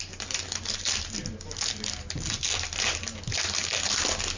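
Foil wrapper of a 2014 Bowman Chrome baseball card pack being torn open and crinkled by hand: a dense run of crackles, loudest near the end.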